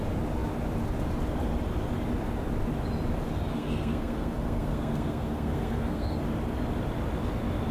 Sound effects > Natural elements and explosions
EXTERIOR HOUSE GARDEN RESIDENTIAL AREA, CARS, CRICKETS, A LOT OF WIND, WIND CHIMES, MUMBERS, STEPS, DOORS
EXTERIOR GARDEN OF HOUSE RESIDENTIAL AREA, CARS, CRICKETS, A LOT OF WIND, WIND CHIMES, MURMURS, STEPS, DOORS. Full version of more than 20 minutes. Write to me for the full version.
HOUSE, GARDEN, town